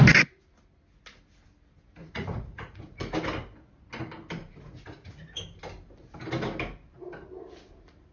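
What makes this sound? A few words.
door handle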